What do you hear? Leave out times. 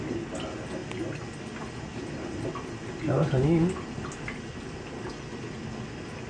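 Thin stream of tap water running from a faucet-mounted Brita filter, trickling and dripping onto cupped wet hands and into a stainless-steel kitchen sink.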